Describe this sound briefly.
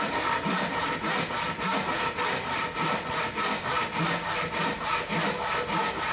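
Hand saw cross-cutting a thick wooden beam.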